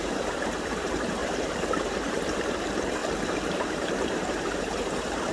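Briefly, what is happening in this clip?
Steady rush of flowing water, as of a small stream, running evenly with no change.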